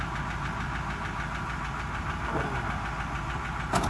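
Oldsmobile diesel engine idling with a steady knocking clatter, and a sharp click near the end.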